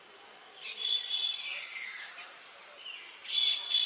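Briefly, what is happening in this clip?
Baya weavers calling at their nests.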